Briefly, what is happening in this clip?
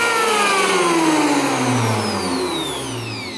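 Handheld electric planer running with no load, the cutter head at zero depth so nothing is being cut, giving a steady whine.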